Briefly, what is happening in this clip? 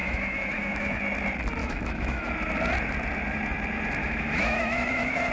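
Radio-controlled buggy's motor whining, its pitch rising and falling with the throttle, over the steady rush of tyres on gravel, heard close from a camera mounted on the car.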